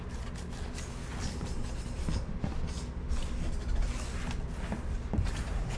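A small paper card slid and scraped across a wooden tabletop under fingertips, in short scratchy strokes, over a low steady hum.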